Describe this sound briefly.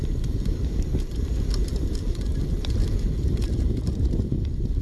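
Mountain bike descending a dirt trail: steady wind rumble on the camera microphone.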